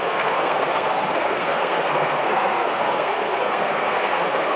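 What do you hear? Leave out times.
Shallow forest stream flowing over rocks, a steady rush and gurgle of running water.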